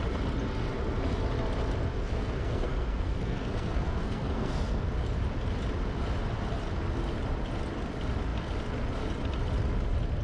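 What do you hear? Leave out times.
Busy city street traffic heard from a moving bicycle: passing cars and other motor vehicles over a steady low rumble.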